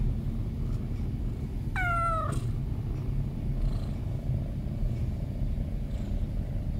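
Domestic cat purring steadily as it is stroked, with one short meow about one and a half seconds in that falls slightly in pitch.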